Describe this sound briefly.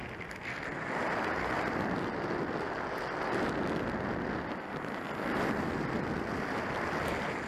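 Wind buffeting the microphone of a camera on a moving bicycle.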